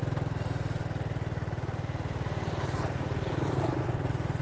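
Motorbike engine running steadily while riding along, a low drone with an even, rapid pulsing.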